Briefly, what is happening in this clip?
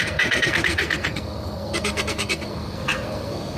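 Duck quacks: a fast run of about a dozen quacks that fades as it goes, a softer run a moment later.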